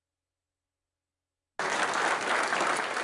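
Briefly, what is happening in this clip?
Hall audience applauding.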